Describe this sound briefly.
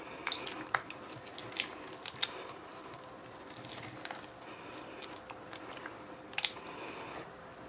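Thick glue slime being stirred with a spatula in a glass bowl while it is being activated.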